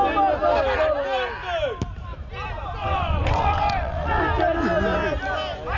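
Several voices shouting and calling out over one another on a football pitch, with a low rumble underneath. A couple of sharp knocks come about one and a half seconds in and again a little later.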